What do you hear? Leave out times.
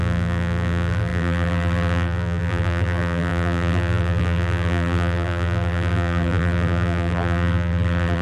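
Husqvarna Svartpilen 401's single-cylinder engine running steadily under way.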